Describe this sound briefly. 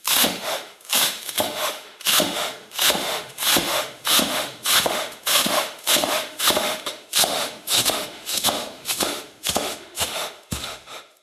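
Cleaver chopping green onions on an end-grain wooden cutting board.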